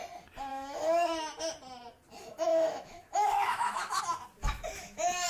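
Toddler laughing in a string of short, high-pitched bursts, with one louder shriek of laughter about three seconds in.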